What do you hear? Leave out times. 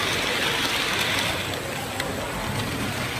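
Steady background noise of a busy exhibition hall: a low murmur of visitors' voices mixed with general room noise.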